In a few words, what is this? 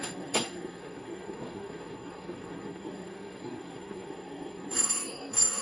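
bell signal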